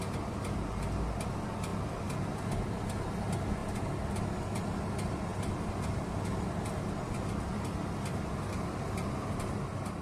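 Electric oven running with its convection fan whirring steadily, overlaid by a light, regular ticking at about three ticks a second.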